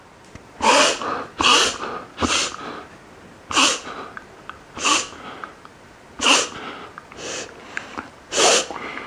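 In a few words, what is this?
dog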